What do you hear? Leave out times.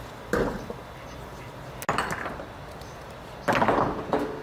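Chopping strokes on a wooden surface.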